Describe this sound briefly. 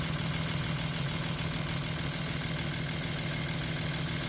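2010 Cummins ISB 6.7 inline-six turbodiesel idling steadily, heard close up under the open hood.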